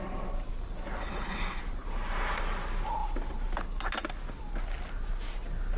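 Pump-action shotgun being handled: a couple of light metallic clicks about three and a half seconds in, then a sharper, louder clack near the end.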